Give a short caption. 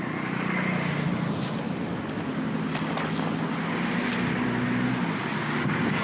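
Street traffic on a town road.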